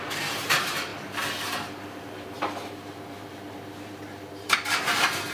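A stainless-steel oven door is pulled open with a clunk about half a second in, followed by a knock. Near the end a metal tray clatters as it is slid onto the oven rack. A steady machine hum runs underneath.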